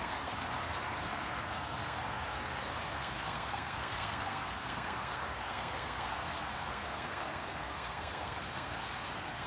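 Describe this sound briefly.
Steady high-pitched insect chorus, one unbroken shrill note from start to end, over a hiss of outdoor background noise.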